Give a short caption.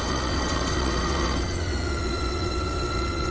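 Haas TL-1 CNC lathe running a facing pass under flood coolant: a steady spindle whine with several steady tones over a low hum and a hiss.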